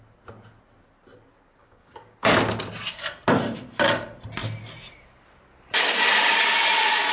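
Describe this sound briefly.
Clamps and wooden parts knocking and clicking as they are handled.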